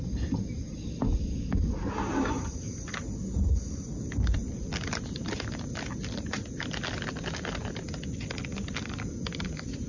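Handling noises at a camp table: a few dull knocks as a Jetboil cup and a steel tumbler are set down, then many small crackles from a paper instant-coffee sachet being handled.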